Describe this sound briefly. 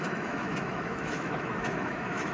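LEGO toy train running slowly along plastic track: a steady rolling noise with scattered faint clicks.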